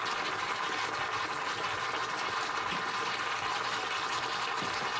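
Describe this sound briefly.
Steady sizzling and crackling from a red-hot metal ball cooling in a glass, slowly dying down as the steam clears.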